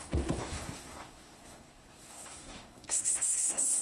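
A cat landing on a wooden table with a dull thump, then near the end about a second of rapid hissing, rustling bursts.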